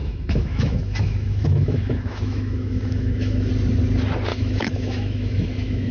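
Inside a Wright Gemini 3 double-decker bus pulling away: a steady low engine and drive hum, with a few short knocks and rattles in the first couple of seconds.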